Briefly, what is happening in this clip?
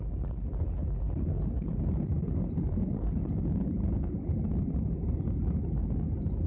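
Airbus A320 jet engines at takeoff thrust during the takeoff roll, heard from inside the cabin: a loud, steady, low roar mixed with runway rumble.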